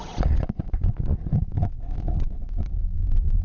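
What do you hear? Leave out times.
Trickling water in a planted aquarium, with a steady low rumble and scattered clicks and knocks of handling.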